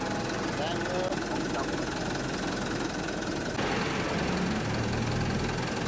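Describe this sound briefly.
Street noise at night: a vehicle engine running steadily, with people talking in the background. The sound changes abruptly several times, at cuts between clips.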